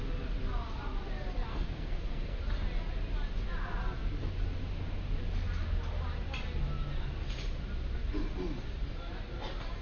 Airport announcements.
Recorded with Soundman OKM + Sony D100
Haarlemmermeer, Noord-Holland, Nederland, 18 September, ~18:00